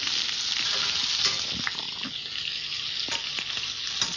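Seared scallops sizzling in a hot frying pan, a steady faint hiss, with a few light clicks through it.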